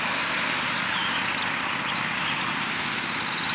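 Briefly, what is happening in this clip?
Steady road noise from traffic on the nearby road.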